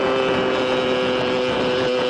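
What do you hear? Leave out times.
Pit bike's small single-cylinder engine pulling under throttle while being ridden.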